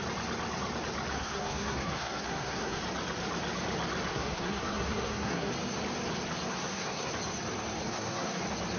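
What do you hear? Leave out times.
Sawmill running steadily, its saw cutting through a teak log.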